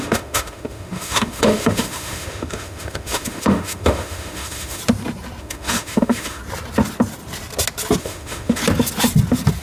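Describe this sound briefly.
Scattered clicks and knocks of rubber and hard plastic being handled: the corrugated rubber air intake hose is worked onto the plastic air filter housing, and the housing lid is pressed into place.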